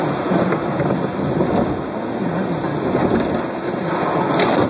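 Thunder rumbling over rain and the tyre noise of a car driving on a wet road, with a sharp loud thump near the end.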